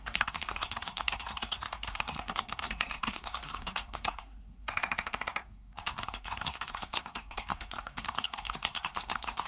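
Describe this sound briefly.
Mechanical keyboard with NovelKeys x Kailh Box Jade clicky switches being typed on continuously: a dense run of sharp clicks from the keypresses.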